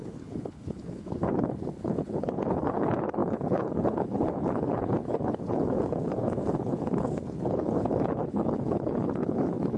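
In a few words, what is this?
wind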